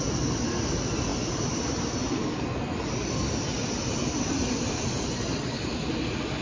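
Shinkansen bullet train moving alongside the platform: a loud, steady rumble of wheels on rail.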